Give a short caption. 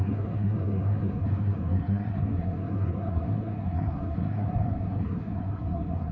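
EP2D electric multiple unit running: a steady low rumble with a constant whine and fainter electric whines that fall slowly in pitch.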